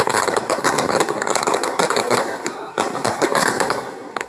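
Aerial fireworks bursting overhead: a dense, rapid run of sharp cracks and pops, thinning briefly about three seconds in.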